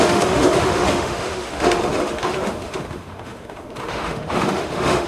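Heavy rain pouring down in a severe storm, with gusts of wind that make the sound swell and fade several times.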